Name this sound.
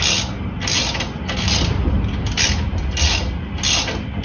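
ratchet wrench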